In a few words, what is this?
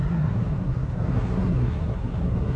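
engine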